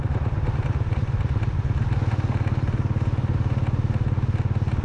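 Motorcycle engine running steadily while riding along a road, a constant low rumble with a fast even pulse.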